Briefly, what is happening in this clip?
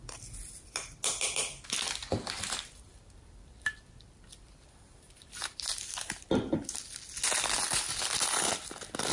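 Small clear plastic bags of glitter and sequins crinkling as they are handled, opened and squeezed empty over a dish of slime. The crinkling comes in several bursts with quiet gaps between.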